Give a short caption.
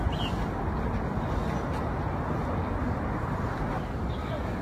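Steady outdoor background noise with a faint murmur of voices.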